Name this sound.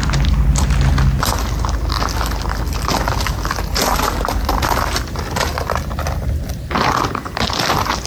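footsteps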